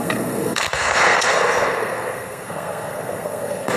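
Aerial fireworks bursting: two close bangs about a second in, a lighter one just after, and a sharp, loudest bang near the end. A rumble dies away between them.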